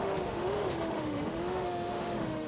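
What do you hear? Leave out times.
Land Rover Discovery I engine revving up and down as it crawls over rocks, its pitch raised by sped-up playback.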